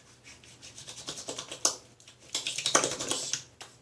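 Hands rubbing post-shave balm between the palms in quick back-and-forth strokes that grow louder, then spreading it over the face, with the loudest rasping a little after the middle.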